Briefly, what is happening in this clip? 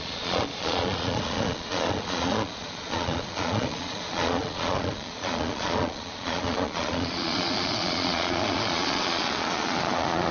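Jet funny cars' turbine engines running loud at the starting line.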